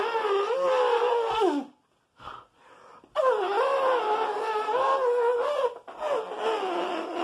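A man imitating an elephant's trumpet with his voice: long, high, wavering calls, three of them, with a short break about one and a half seconds in.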